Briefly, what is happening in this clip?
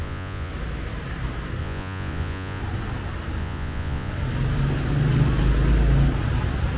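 City street traffic.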